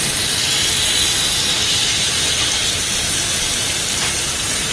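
Pot-au-feu sizzling and simmering in a small katsudon pan on a gas burner: a steady hiss that does not change as beaten egg is poured in.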